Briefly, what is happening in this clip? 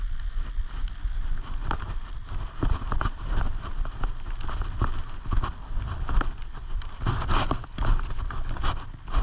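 Skis hissing and scraping over packed, tracked-out snow during a downhill run, in surges, with wind rumbling on the action-camera microphone.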